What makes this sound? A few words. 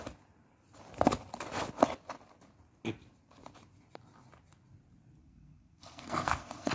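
cardboard box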